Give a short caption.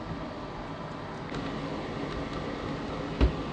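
Iris Ohyama Kararie futon dryer blowing air steadily through its hose nozzle: an even rushing hum with a faint steady whine.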